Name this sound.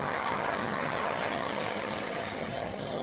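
birds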